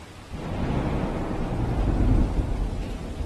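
A rumble of thunder with rain, starting about half a second in, swelling, then fading away near the end.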